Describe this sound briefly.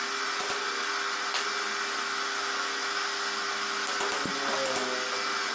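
Steady machine hum from the workshop, with several sharp knocks and clanks of stainless steel tubing being moved and set on the wooden bench.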